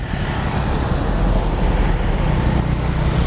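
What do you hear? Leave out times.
Road traffic passing close by.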